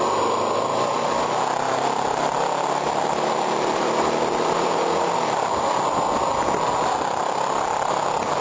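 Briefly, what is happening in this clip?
Motorcycle engine running under way with heavy wind rush, its revs rising and falling.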